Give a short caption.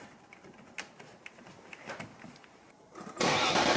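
A run of sharp clicks as the grille star's clips are snapped into the grille.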